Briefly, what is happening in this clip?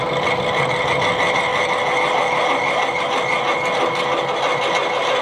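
Milling machine driving a tapping-size twist drill through what is left of a broken M16 stud's threads in a housing.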